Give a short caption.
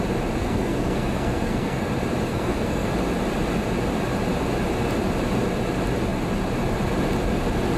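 Steady loud rushing of a vehicle driving on a highway through blowing snow, road and wind noise with a faint steady hum.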